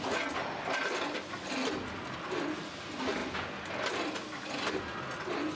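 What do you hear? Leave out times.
Multihead weigher running.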